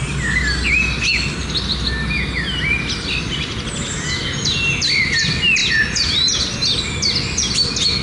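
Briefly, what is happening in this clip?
A dense chorus of small birds chirping and twittering, many short rapid calls overlapping without a break.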